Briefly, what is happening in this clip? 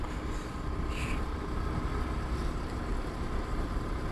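Steady rush of wind and road noise from a motorcycle riding at speed, heavy in the low end and loud throughout.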